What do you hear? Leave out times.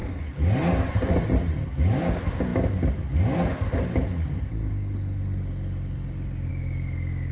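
Stock 2021 Porsche 911 (992) twin-turbo flat-six idling through its factory exhaust.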